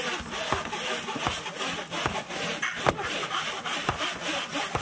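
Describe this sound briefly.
Hand saw cutting through wood in quick, regular back-and-forth strokes.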